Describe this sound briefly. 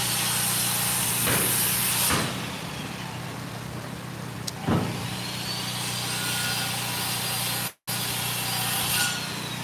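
Corded circular saw cutting lumber, four separate cuts.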